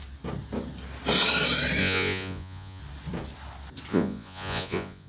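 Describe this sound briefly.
Steel blade of a Giesser boning knife ground back and forth on a wet whetstone while it is reshaped into an oroshi knife.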